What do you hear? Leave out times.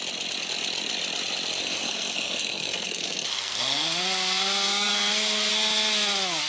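Stihl two-stroke chainsaw being pull-started.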